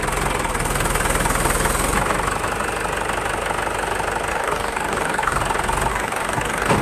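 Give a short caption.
Mahindra 475 DI tractor's four-cylinder diesel engine idling steadily.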